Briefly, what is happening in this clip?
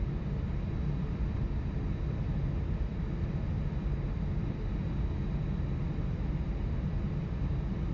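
Steady engine and airflow noise inside the cabin of an Airbus A320-family airliner.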